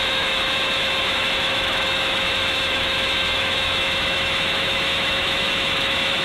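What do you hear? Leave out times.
Align T-Rex 450SE V2 electric RC helicopter heard from its on-board camera: the motor, gears and rotor make a steady whine with several held tones, nearly constant in pitch, as it hovers.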